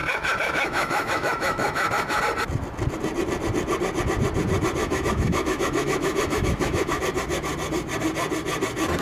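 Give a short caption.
Coping saw cutting a curve through a pine board with rapid back-and-forth strokes.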